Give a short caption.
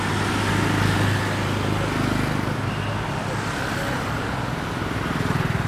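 Street traffic of motor scooters, motorbikes and cars.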